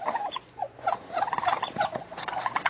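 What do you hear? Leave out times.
Turkey hen sitting on a clutch of hatching duck eggs, calling.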